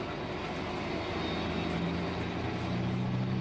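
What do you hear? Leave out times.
Scania K280UB city bus heard from inside the cabin: its 9.3-litre five-cylinder Scania DC9 diesel running under way through a ZF Ecolife six-speed automatic.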